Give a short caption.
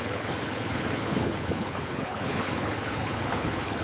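Wind rumbling on the microphone of a camera riding along on a moving bicycle, mixed with the rolling noise of the bike on asphalt.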